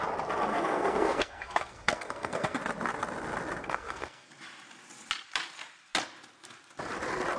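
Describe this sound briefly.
Skateboard sounds from several raw clips: wheels rolling on concrete and wood, with sharp clacks of tail pops and board landings and the scrape of grinds on ledges and metal ramp coping.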